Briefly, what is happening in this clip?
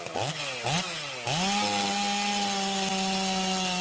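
Ported 70cc-class two-stroke chainsaw, revved up and down several times.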